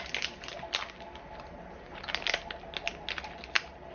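Plastic snack wrapper around a chocolate-coated marble cake crinkling and crackling as it is peeled open by hand, in irregular sharp crackles.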